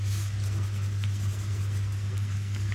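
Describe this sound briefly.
Graphite pencil scratching across paper in short sketching strokes, over a steady low hum.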